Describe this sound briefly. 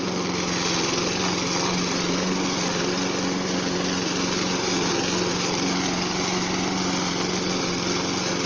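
Troy-Bilt 21-inch walk-behind lawn mower's small engine running steadily at a constant pitch under load, its blade cutting through tall, thick brome grass.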